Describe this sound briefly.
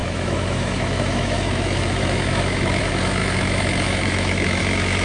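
John Deere tractor's diesel engine at full throttle under heavy load, pulling against a chained Mahindra Thar in a tug-of-war, its rear wheels spinning.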